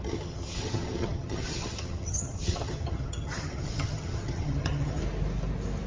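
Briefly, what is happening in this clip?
A thin line being sawed back and forth behind a car's chrome emblem, cutting through the badge's adhesive tape to remove it: light scratchy rubbing.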